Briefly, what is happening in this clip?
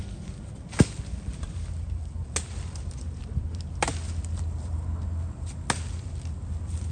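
Firewood being chopped with a blade.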